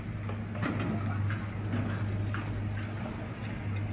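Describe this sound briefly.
Concrete breaking and falling as a high-reach demolition excavator's crusher tears down a high-rise: irregular sharp cracks and clatters of debris, over a steady low machine hum.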